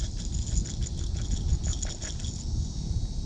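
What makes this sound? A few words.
wind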